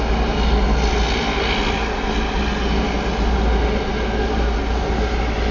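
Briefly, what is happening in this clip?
ATR 72 turboprop airliner's twin engines and propellers running, a steady drone with several steady tones held above a deep hum.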